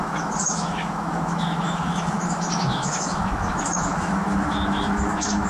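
Small songbirds chirping faintly, with short high calls scattered throughout, over a faint steady low hum.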